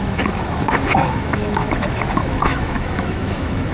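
Handball rally: a quick, irregular series of sharp smacks as the small rubber ball is struck by hand and rebounds off the concrete wall and court. The loudest smack comes about a second in.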